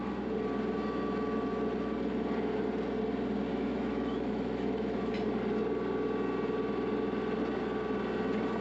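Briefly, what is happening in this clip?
Kubota L3301 tractor's three-cylinder diesel engine running steadily under work, with a few faint knocks later on.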